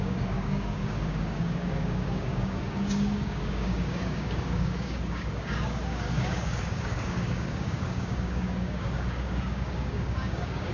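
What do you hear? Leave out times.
Steady city street traffic, with people's voices talking over it through the first two-thirds or so.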